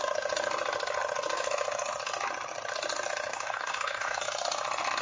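Wilesco D3 toy steam engine running fast under steam, its small oscillating cylinder and flywheel making a steady, rapid clatter of even ticks.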